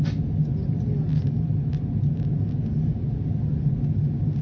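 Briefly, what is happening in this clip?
Steady low rumble of an airliner cabin in flight: jet engines and rushing air heard from a window seat.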